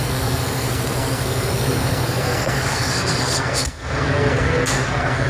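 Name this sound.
hum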